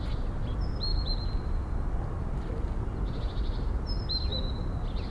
Laan van Vlaanderen, Amsterdam, Netherlands - (297 BI) Morning birds and tram
Binaural recording of morning birds, while waiting for the tram (that arrives sooner than expected).
Recorded with Soundman OKM on Sony PCM D100
Noord-Holland, Nederland, 17 September 2017, 09:32